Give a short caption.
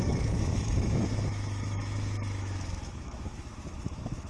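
Dual-sport motorcycle engine running at low speed while the bike rolls along a rough path.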